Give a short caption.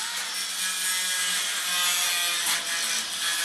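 A power tool cutting, running continuously with its pitch wavering as it bears into the work.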